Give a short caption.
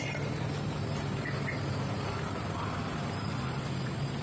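Forest ambience: a steady high insect drone with a low hum beneath and a few short faint chirps.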